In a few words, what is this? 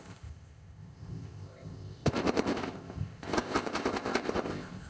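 grenade launcher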